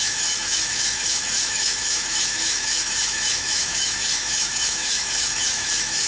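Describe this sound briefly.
Aillio Bullet R1 V2 drum coffee roaster running: coffee beans tumble in the rotating drum with a steady rasping rattle, over a constant whine from the roaster's fan and motor. The beans are around 130 °C, early in the roast and well before first crack.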